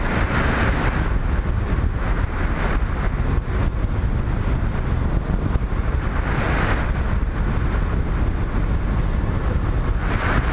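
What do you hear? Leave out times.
Motorcycle riding at road speed: steady wind rush over the helmet-mounted microphone with the engine and tyre noise beneath it. A hiss swells briefly several times.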